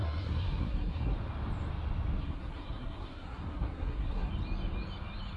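Small single-engine airplane flying overhead, a steady low rumble that swells and fades slightly. Birds start chirping again near the end.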